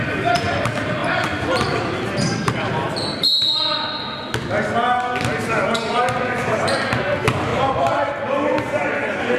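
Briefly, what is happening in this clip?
A basketball game in a gym: the ball bouncing on the hardwood court and players shouting to each other, all echoing in the large hall.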